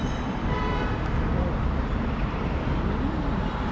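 Steady rumble of road traffic, with a short tone about a second in.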